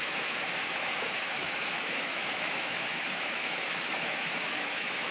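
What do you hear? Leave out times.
Small waterfall pouring down a rock face into a pool, a steady rushing splash of falling water.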